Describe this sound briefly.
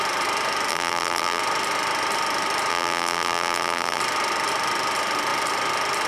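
Film projector running: a fast, even mechanical clatter with a steady hum of fixed tones, unchanged through the shot changes.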